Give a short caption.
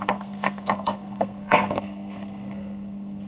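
Scattered light clicks and taps of hands handling the dishwasher's plastic housing and mains cable connector.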